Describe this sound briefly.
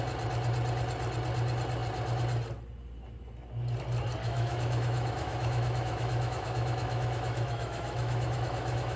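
Electric sewing machine stitching a seam through folded cotton fabric, its motor running steadily with a rapid needle rhythm.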